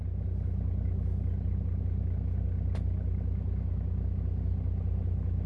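Boat's inboard engine running steadily under way, heard on deck as a loud, even low rumble. A single short click sounds about three seconds in.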